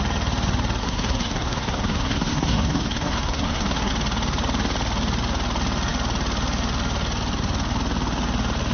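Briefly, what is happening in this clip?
Helicopter in flight: a steady, unbroken rotor and engine noise with a deep rumble at the bottom.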